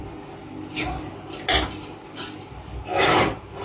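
Hands kneading grated carrot with salt in a stainless steel pot: a few short scrunching, rubbing sounds, the longest about three seconds in.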